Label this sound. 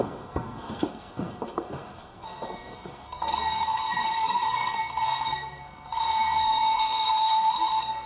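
bells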